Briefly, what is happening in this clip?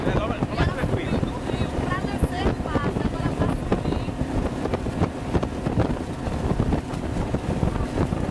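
A motorboat's engine running steadily at speed, with wind buffeting the microphone and the rush of water. Voices call out now and then over the noise.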